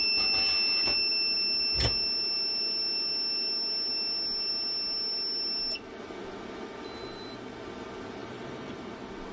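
Renogy inverter-charger's alarm buzzer sounding one steady high-pitched tone for about six seconds, then cutting off. This is its fault alarm after shutting down on low battery voltage at 12 volts. A click comes about two seconds in, and a low hum starts near the end.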